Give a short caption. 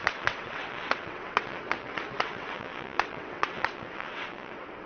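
Distant gunfire echoing across the city.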